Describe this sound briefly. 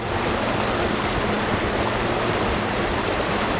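Shallow, rocky river rushing steadily over stones.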